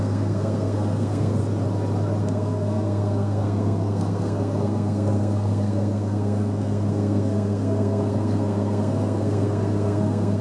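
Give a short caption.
Cabin noise of a Bombardier Dash 8-400's turboprop engines and propellers at climb power just after take-off: a steady, deep propeller drone.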